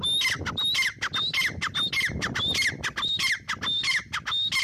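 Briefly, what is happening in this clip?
Grey francolin calling.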